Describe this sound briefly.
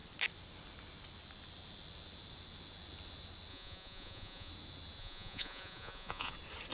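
Steady high-pitched chorus of insects droning throughout.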